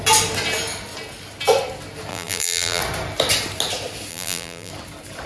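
Parrots' beaks picking and cracking seeds in a metal feeding tray: scattered sharp clicks and light metallic clinks, the loudest about two and a half seconds in.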